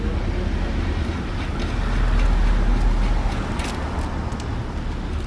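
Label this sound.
traffic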